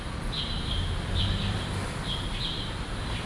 Zhongxiao St., Yingge Dist. - small Park
small Park, Bird calls, Traffic Sound
Binaural recordings
Sony PCM D50 + Soundman OKM II
Yingge District, New Taipei City, Taiwan, 20 June 2012